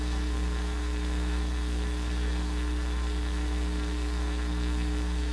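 Steady electrical mains hum: a constant low buzz with a few faint higher overtones, unchanging throughout.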